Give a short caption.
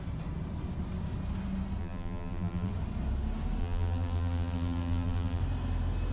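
ADL Enviro350H diesel-electric hybrid bus heard from inside the saloon while under way.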